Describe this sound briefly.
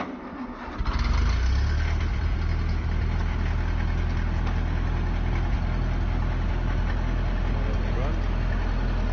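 1958 Ferguson FE35 tractor engine starting.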